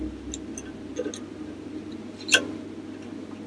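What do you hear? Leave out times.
Light metallic clicks and taps of small valve parts being handled and fitted into a cylinder head by hand.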